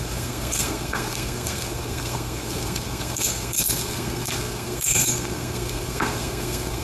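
Two forks shredding cooked chicken breast on a plate: faint, scattered clicks and scrapes of the tines against the plate, the sharpest about five seconds in.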